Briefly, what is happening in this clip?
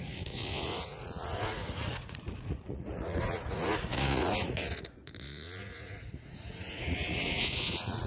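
2020 KTM 300 XC TPI two-stroke single-cylinder dirt bike engine revving and easing off as the bike rides the snowy slope. Pitch and loudness rise and fall several times as the throttle opens and closes and the bike moves toward and away.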